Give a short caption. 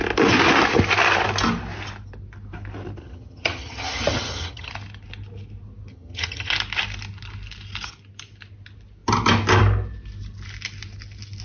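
Crinkling, tearing handling noises from slime-making materials.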